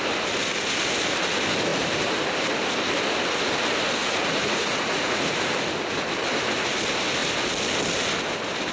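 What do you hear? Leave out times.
Steady wind noise buffeting the microphone of a camera moving fast downhill on a road descent, swelling and easing a little as the speed changes, with no engine note.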